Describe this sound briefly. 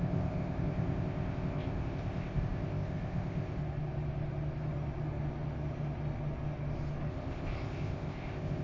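Scania L94UB city bus under way, heard from inside the cabin: its rear-mounted diesel engine drones steadily, with a couple of short sharp knocks or rattles along the way.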